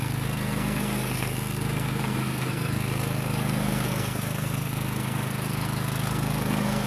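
Small gas engine running steadily at speed, driving a homemade chain-flail rock crusher whose swinging chains are pulverising rocks to fine dust. A steady engine hum sits under a wide, even hiss of crushing and blowing dust.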